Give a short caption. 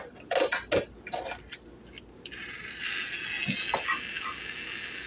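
A few clicks and knocks.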